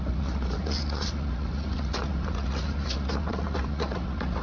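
Handling noise close to the microphone: a few light clicks and faint scrapes over a steady low hum.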